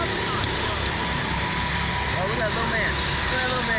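Steady low rumble and hiss picked up by the onboard camera of a swinging Slingshot ride capsule, with faint scattered voices in the background.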